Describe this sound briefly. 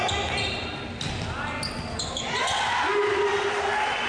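Basketballs bouncing on a hardwood gym floor, with girls' voices calling out, all echoing in a large gym.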